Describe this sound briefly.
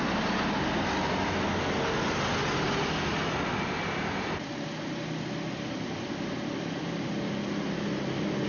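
Street traffic noise.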